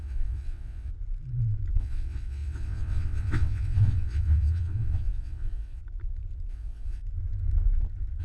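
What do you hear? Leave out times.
Wind rumble and handling noise on a pole-mounted action camera as skis run through deep powder, with scattered clicks and a stretch of snow hiss.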